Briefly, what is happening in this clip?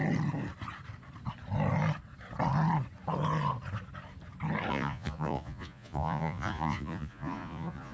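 Beagles and a boxer growling in play as they wrestle over toys, in repeated short bursts.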